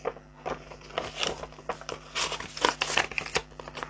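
Paper leaflet rustling and crinkling as it is handled, folded and put down, in a string of short, irregular rustles.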